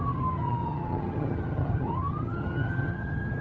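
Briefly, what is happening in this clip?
Coast guard patrol boat siren wailing in a slow cycle, each wail rising quickly, holding.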